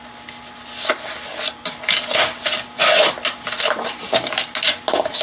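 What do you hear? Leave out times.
Patterned paper being slid into place and cut on a sliding paper trimmer.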